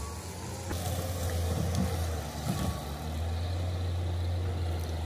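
Bobcat skid-steer loader's diesel engine running steadily under load as the machine digs and pulls tree roots out of the ground, a little louder from about a second in.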